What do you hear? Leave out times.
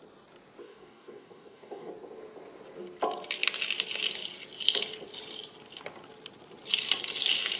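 Water running and splashing in a sink, as from a tap.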